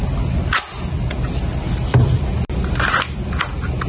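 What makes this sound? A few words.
model gun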